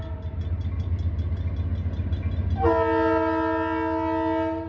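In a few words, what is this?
train horn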